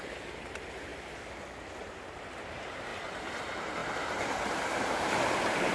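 Sea surf washing against the rocks of a breakwater, swelling louder about two-thirds of the way through as a wave breaks.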